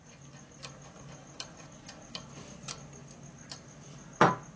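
Light metallic clicks and taps of a motorcycle brake caliper and its brake-line fitting being handled on a steel bench, with one louder metal clank near the end.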